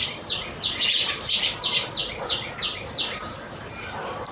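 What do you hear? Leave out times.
A flock of Eurasian tree sparrows chirping while feeding.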